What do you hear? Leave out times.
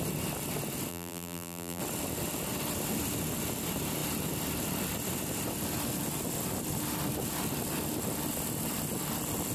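Steady wind rush buffeting the microphone of a moving motorcycle, with the motorcycle's engine and road noise running underneath, unbroken and even.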